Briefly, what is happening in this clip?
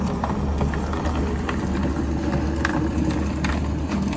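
OO gauge model steam locomotive running along the track: its small electric motor and gears whirring, with a scatter of small clicks from the wheels on the rails over a steady low hum, growing louder as it passes close.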